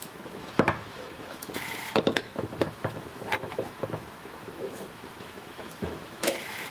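Kitchen utensils and cookware being handled: scattered knocks and clatter, ending in a short ringing metallic clink near the end.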